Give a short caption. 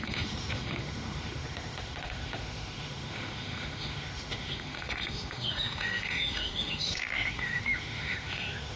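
Birds chirping in scattered short calls over a low steady rumble.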